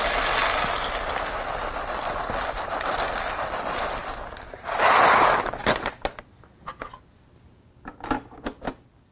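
Whole roasted coffee beans poured from a bag into the clear plastic bean hopper of a Gaggia Velasca espresso machine: a steady rattling pour for about five seconds. A louder burst follows near five and a half seconds in, then a few scattered clicks as the beans settle.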